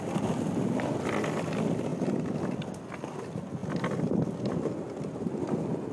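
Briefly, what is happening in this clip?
Longboard wheels rolling over pavement.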